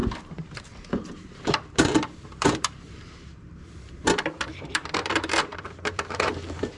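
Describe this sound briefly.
Corrugated plastic split-loom tubing and wiring harness being handled and pressed into place by hand: irregular clicks and rustles.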